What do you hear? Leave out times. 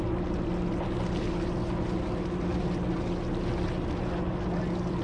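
Large party boat's engine running steadily, a constant low hum over a wash of wind and water noise.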